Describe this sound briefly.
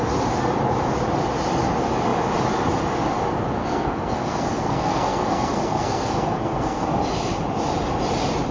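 A Kawasaki Heavy Industries C151 metro train running at speed through a tunnel, heard from inside the carriage: a continuous rumble of wheels on rail with a steady hum.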